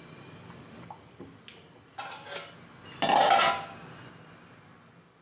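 Tapioca pieces stirred with a spoon in a steel pot of boiling water, with small clinks. About three seconds in, an aluminium plate is set over the pot as a lid with one loud metal clatter that rings briefly.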